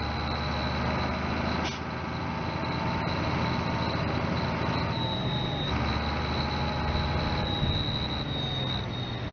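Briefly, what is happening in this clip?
Case IH 1455 XL tractor's six-cylinder turbo diesel engine running steadily.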